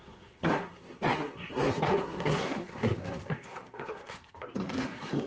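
Homemade wooden V-board decoy stand being flipped open by hand: the boards knock and clatter as they swing out on their bolts. The first sharp knock comes about half a second in, and more clattering follows near the end.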